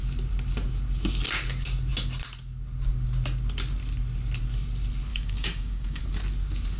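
Disposable gloves being pulled onto the hands: a run of sharp snaps and clicks with crinkling, the loudest about a second and a half to two seconds in and another near the end, over a steady low hum.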